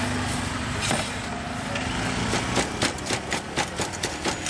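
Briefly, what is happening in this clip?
Wooden pestle pounding shredded green papaya salad in a clay mortar.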